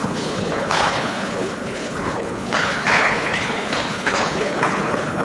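Table tennis ball bouncing a few times at uneven intervals, short sharp clicks rather than the steady rhythm of a rally, with voices murmuring in the hall.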